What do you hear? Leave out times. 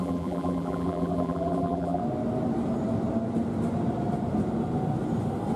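Keihan 3000 series electric train pulling out of the platform, its motor whine rising in pitch as it gathers speed, over the rumble and clack of wheels on the rails.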